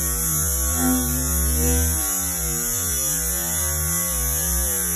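Cruise ship vacuum toilet flushing, its sound slowed down with the slow-motion picture into a low, steady hum that wavers slowly in pitch, with a steady hiss above it.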